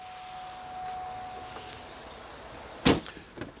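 A low, steady background rush, then a single loud thump of a 2013 Cadillac Escalade's door shutting about three seconds in.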